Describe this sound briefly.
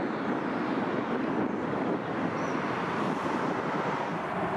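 Jet airliner engines running with a loud, steady rush.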